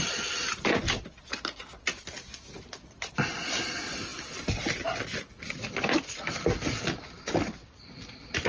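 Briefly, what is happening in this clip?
Cardboard and paper packaging of a MacBook Pro box being handled: irregular rustling and scraping of card, with scattered light taps and clicks as the white card documentation sleeve is lifted out and opened.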